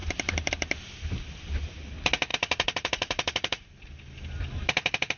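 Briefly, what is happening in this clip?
Automatic gunfire from the marines' weapons in a fast boat, likely the boat-mounted FN MAG machine guns with C7A1 rifles.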